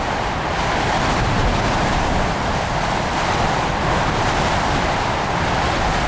Vebron, France - Gargo mount
Climbing the Gargo mount. This is the most powerful wind I ever knew, with 130 km/h wind and 180 km/h bursts. I had to creep as it was strictly impossible to walk. It was, for sure, a beautiful place !